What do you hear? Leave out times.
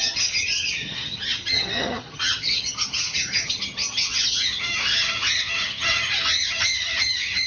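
Captive parrots, macaws and cockatoos, squawking and chattering.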